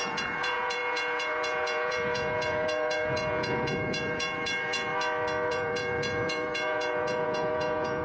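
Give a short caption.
Locomotive air horn sounding a chord in long blasts as a train plows through deep snow.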